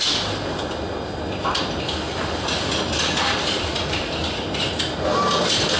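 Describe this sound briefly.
Scattered clicks, knocks and clanks of a wheelchair and its car-mounted loading crane being handled in a car's boot.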